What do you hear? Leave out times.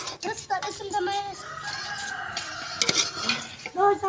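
Steel plates and a large steel serving pot clinking as rice is dished out, with a rooster crowing.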